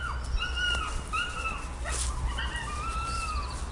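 Three-month-old puppy whining in about five short, high-pitched whimpers that rise and fall, the last one longer, while holding a retrieved quail in its mouth. A single sharp click about one and a half seconds in.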